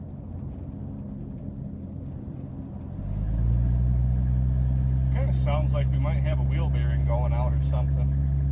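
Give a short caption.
1982 Ford F150 pickup's engine heard from inside the cab while driving.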